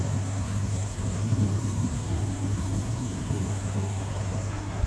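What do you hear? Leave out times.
Steady hum and hiss of koi pond filter air pumps running while an upflow bead filter goes through a timed full rinse.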